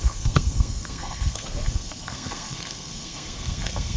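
Kayak paddling: the paddle dips and splashes, water drips from the blades, and there are scattered small clicks over an uneven low rumble. The sound eases for a moment a couple of seconds in.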